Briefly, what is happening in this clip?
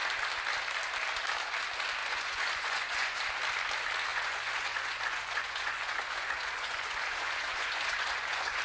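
Audience applauding steadily: dense, even clapping with no break.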